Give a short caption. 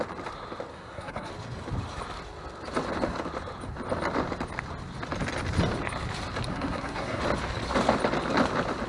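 Bicycle riding noise.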